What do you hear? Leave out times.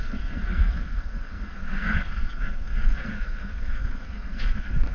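Wind buffeting the camera microphone in gusts, over footsteps crunching and sinking into deep snow and the rustle of clothing and a hand-carried snowboard as the wearer bootpacks uphill.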